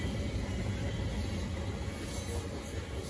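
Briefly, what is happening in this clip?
Freight train cars, tank cars and a gondola, rolling past on steel rails: a steady low rumble of wheels on track.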